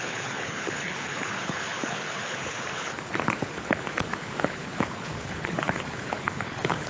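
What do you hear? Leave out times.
Heavy rain pouring down as a steady hiss.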